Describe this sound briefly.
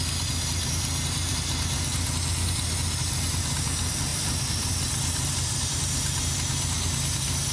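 The 1997 Pontiac Grand Prix GTP's supercharged 3800 V6, built with an aggressive XP camshaft, idling steadily with a cam lope.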